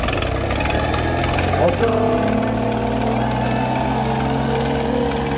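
Two diesel tractors, a red Swaraj and a blue tractor, chained back to back and pulling against each other under full load, their engines held at a steady high drone. A loudspeaker voice rises over them from about one and a half seconds in.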